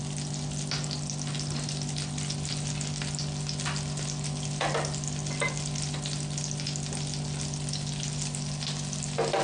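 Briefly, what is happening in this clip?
Butter sizzling as it melts and foams in a nonstick frying pan, with a wooden spatula knocking and scraping against the pan as it stirs.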